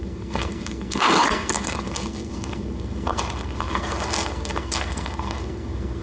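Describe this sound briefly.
Small holographic plastic zip purse being handled.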